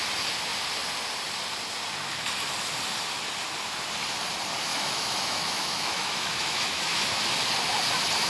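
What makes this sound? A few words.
ocean surf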